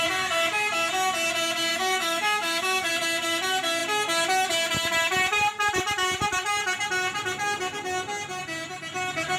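Bus telolet horn of the Basuri type, several horn tones sounding together in a quick tune of stepping notes, starting about a third of half a second in and held loud.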